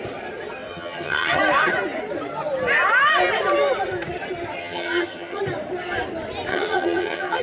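People's voices shouting and calling out over background chatter, with two loud shouts about one and two and a half seconds in, the second rising in pitch.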